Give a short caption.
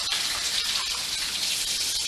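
Kitchen sink faucet running steadily while hands are washed under it.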